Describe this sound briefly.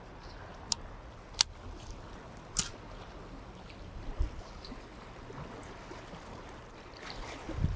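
Small lake waves lapping and trickling at the shore.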